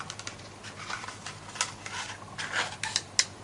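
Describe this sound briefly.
Scattered small clicks, taps and brief rustles from hands taking apart a plastic photo ball pen and handling its rolled paper photo insert and clear barrel.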